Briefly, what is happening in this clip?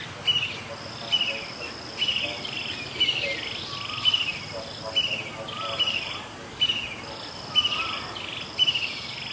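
Insect chorus.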